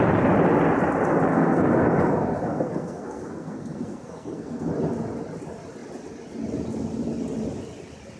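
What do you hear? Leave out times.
Thunder from close lightning over steady rain.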